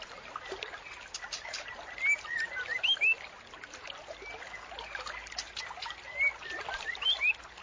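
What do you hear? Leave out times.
Female white-rumped shama (murai batu) calling.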